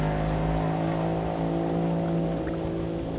Carp Lake, Shoufeng Township - In the lake side
In the lake side, Yacht, Tourists, Hot weather
Zoom H2n MS+XY